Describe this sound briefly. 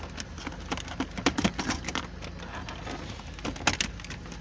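Plastic centre-console trim of a Land Rover being pried and worked loose by hand.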